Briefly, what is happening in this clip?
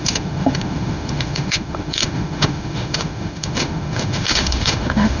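Clear wrapping film being torn and peeled off a boxed iPhone, giving scattered sharp crackles and clicks.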